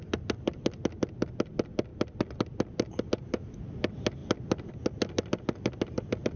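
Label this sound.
mallet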